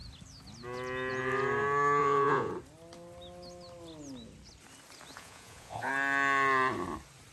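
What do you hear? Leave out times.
Cattle mooing.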